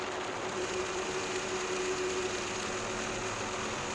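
Helicopter engine and rotor noise, a steady drone with a few faint held tones over a wide hiss.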